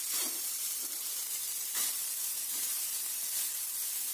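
Boiled rice frying in oil in a steel kadhai, giving a steady sizzling hiss, with a few scrapes of a wooden spatula stirring it through the pan.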